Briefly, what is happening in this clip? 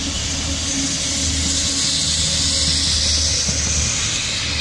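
Class 66 diesel-electric locomotive, its two-stroke V12 engine running steadily as it hauls a rail head treatment train past.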